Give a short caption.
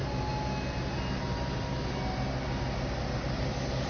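Steady low drone of an idling diesel passenger train standing at the station: a constant hum that holds the same pitch throughout.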